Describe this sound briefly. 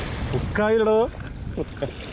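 Wind buffeting the microphone over small waves washing against shoreline rocks, a steady low rumble.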